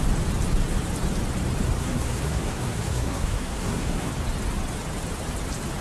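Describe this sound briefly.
Thunderstorm recording: steady rain with rolls of thunder.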